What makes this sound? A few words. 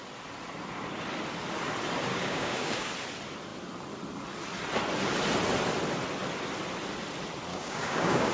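ocean waves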